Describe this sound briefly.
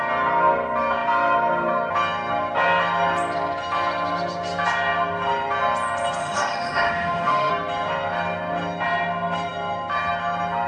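Church bells ringing continuously, many overlapping strikes with their tones hanging on between them.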